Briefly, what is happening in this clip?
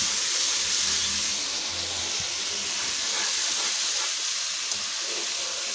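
Ginger-garlic paste frying in hot oil with cumin seeds in an aluminium karahi, sizzling hard while being stirred with a spoon.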